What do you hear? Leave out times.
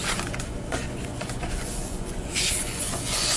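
Paper rustling and light knocks from handling a hardcover picture book as its page is turned.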